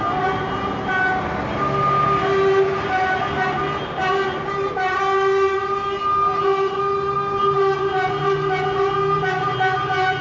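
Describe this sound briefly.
Lorry air horns sounding almost without a break, a held note with several tones stacked, over passing diesel truck engines.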